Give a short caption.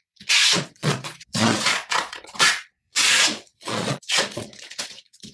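Protective plastic film and packing tape being peeled and pulled off a new 3D printer's enclosure by hand: crackling, ripping plastic in quick, irregular bursts.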